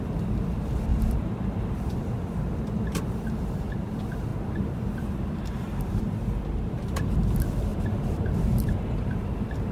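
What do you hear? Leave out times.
Car pulling away from a stop and driving through city traffic, heard from inside the cabin.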